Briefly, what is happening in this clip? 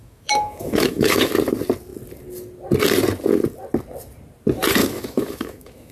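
A metal spoon scooping perlite-rich potting soil and tipping it into a ceramic pot, heard as three bursts of gritty scraping and pattering soil, with light clinks of the spoon against the pot.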